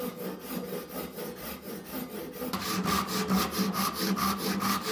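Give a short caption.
Handsaw rip-cutting a thick hickory billet clamped in a vise.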